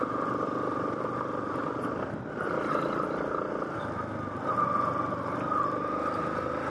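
Adventure motorcycle engine running steadily while riding a dirt road, heard from a handlebar-mounted camera, with a steady high whine over the engine note that wavers briefly about two-thirds of the way in.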